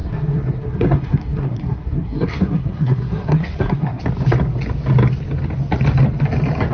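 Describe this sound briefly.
A cat chewing dry kibble, with irregular crisp crunches, over a steady low hum.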